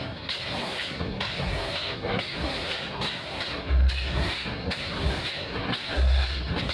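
Steady hissing noise from a custom mini-truck hopping its suspension, broken by low thumps about four and six and a half seconds in as the truck comes down.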